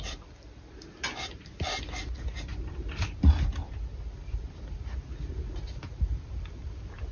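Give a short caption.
A cat crunching dry kibble from a feeder bowl.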